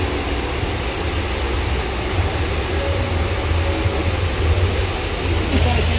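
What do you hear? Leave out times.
Outdoor ambience.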